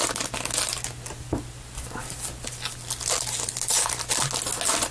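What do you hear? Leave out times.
Baseball card pack wrapper being torn open and crinkled by hand, in irregular bursts of crackling over a faint steady low hum.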